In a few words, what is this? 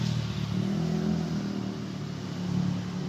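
diesel engine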